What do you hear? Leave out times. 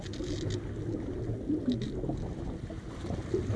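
Small waves washing and splashing against rocks at the water's edge, over a steady low rumble.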